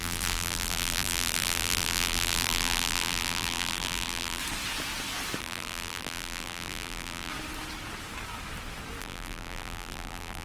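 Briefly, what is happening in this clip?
Steady rain falling on surfaces.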